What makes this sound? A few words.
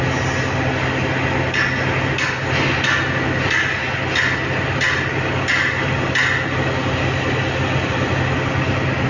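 hammer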